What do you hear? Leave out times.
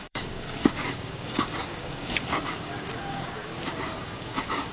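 Meat cleaver chopping cooked cow tripe on a wooden chopping board.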